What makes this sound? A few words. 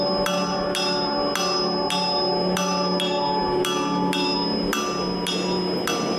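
hammer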